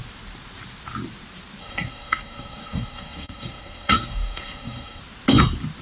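A few light clicks and knocks of metal parts as a small two-stroke engine's cylinder head is worked down over the piston and ring onto the crankcase, with the loudest knock about five and a half seconds in.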